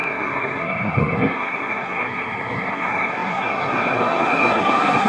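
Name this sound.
siren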